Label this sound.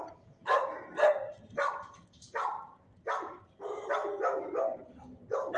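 dog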